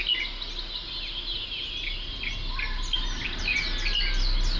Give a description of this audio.
In the morning, Bird calls, Crowing sounds, at the Hostel